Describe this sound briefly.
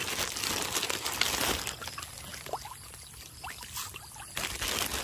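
Handfuls of fish-feed pellets scattered onto a pond, pattering on the water surface in several bursts.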